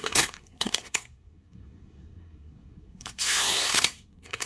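Plastic wrapping crinkling and tearing as it is pulled off a Zuru Mini Brands capsule ball: a few crackles, a pause, then a longer, louder tearing sound about three and a half seconds in, and more crinkling near the end.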